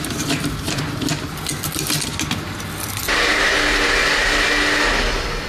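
Light clicks and taps of a small screwdriver working the screws on a cinewhoop drone's frame. About halfway through, a sudden steady rushing noise with a faint hum cuts in and fades away near the end.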